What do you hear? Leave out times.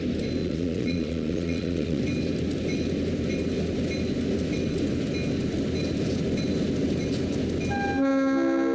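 Diesel locomotives of a freight train rumble past.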